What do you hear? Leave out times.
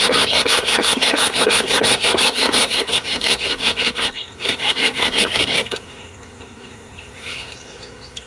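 Hand saw cutting through a thick anting putri (Wrightia religiosa) root on a wooden block. It goes in three spells of quick, even back-and-forth strokes.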